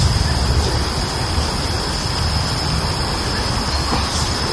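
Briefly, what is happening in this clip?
Steady high-pitched insect drone in the background.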